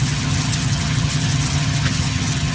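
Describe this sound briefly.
Green beans sizzling steadily in hot fat in a skillet, a crackling frying hiss with scattered tiny pops over a steady low hum.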